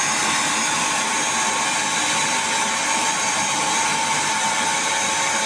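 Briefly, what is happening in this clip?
Wet-and-dry canister vacuum cleaner running steadily, a constant whine over the rush of air, as its floor nozzle sucks water up off a concrete floor.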